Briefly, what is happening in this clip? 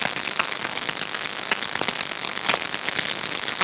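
Crackling static on the video-call audio: a steady hiss thick with sharp clicks and pops. The hosts take it for a fault with online platforms across the country that evening.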